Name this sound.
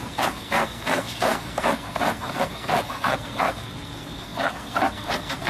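brush scrubbing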